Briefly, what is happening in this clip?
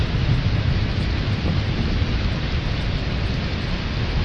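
Thunderstorm ambience: a steady hiss of rain over a continuous low rumble of thunder.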